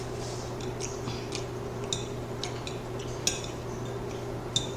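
Metal fork clicking and scraping against a plate while cutting into a casserole: about half a dozen sharp, irregularly spaced clicks over a steady low hum.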